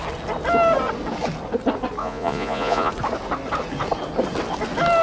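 A flock of domestic hens clucking and calling, with two short, louder calls, one about a second in and one near the end, over a run of small scattered clucks.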